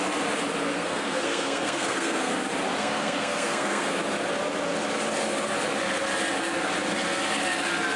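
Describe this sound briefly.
Winged 410 sprint cars' V8 engines running at speed around a dirt oval: a loud, continuous drone with several engine notes overlapping.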